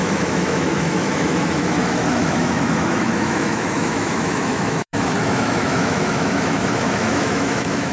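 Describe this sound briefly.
Three propane venturi burners, black-pipe barrels with bell-reducer flares, firing together with a loud, steady rushing roar.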